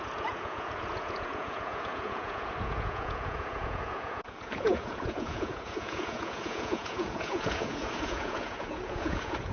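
River water sloshing and splashing around a person wading through it, steady, with scattered small splashes in the second half.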